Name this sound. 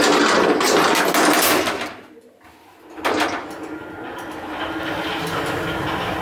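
elevator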